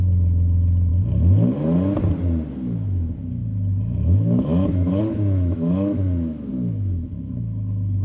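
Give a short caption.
Toyota Tacoma's 3.5 L V6, through an MBRP side-exit dual exhaust, cold-started.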